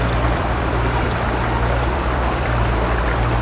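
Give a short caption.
Shallow mountain stream running over rocks and gravel: a steady rush of water.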